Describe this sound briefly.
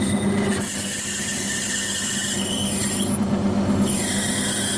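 Metal lathe running.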